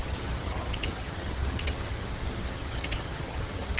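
A few faint clicks of a computer mouse, spaced about a second apart, over a low room hum.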